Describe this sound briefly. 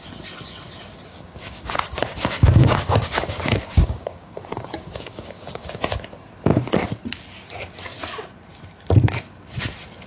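Cotton cloth buffing wax to a mirror shine on a leather shoe. It starts as a faint, soft rubbing.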